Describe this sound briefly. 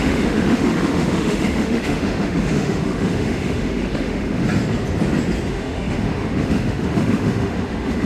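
Norfolk Southern freight train passing close by.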